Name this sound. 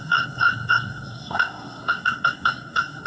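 turkey call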